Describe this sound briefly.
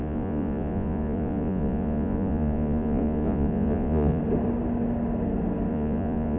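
Komatsu PC200-6 hydraulic excavator's diesel engine running steadily while the machine digs, swings and dumps soil into a dump truck.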